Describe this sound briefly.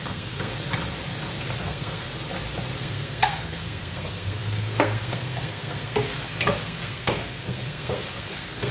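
Fried rice sizzling in a frying pan while a wooden spatula stirs and scrapes it, with scattered sharp knocks.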